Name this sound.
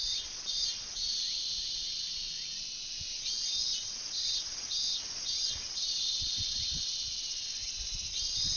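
cicada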